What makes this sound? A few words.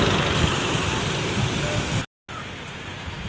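traffic noise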